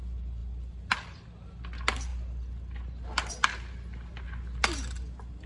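Baseball bats hitting balls in batting practice: five sharp cracks at uneven intervals, two of them close together midway, over a low steady rumble.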